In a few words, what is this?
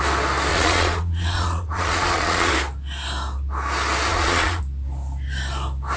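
breath blowing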